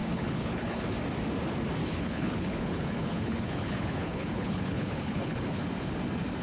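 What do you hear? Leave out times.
A train running along the track, its wheels clattering over the rails, loud and steady.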